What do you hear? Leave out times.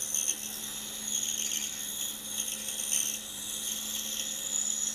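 Pegas saw cutting through a small block of buckeye wood with a fine number 9 blade, a steady rasping hiss.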